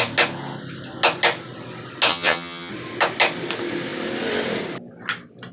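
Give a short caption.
Claw hammer striking the wooden frame of a table again and again.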